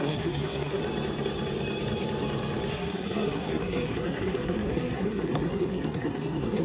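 Small electric motor and geared drivetrain of an RC rock crawler whirring steadily, with small shifts in pitch as it drives.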